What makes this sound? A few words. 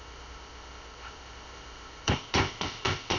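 hammer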